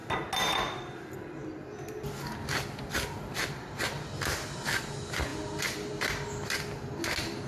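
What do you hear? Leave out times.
Eggs being cracked against the rim of a bowl, a few sharp knocks.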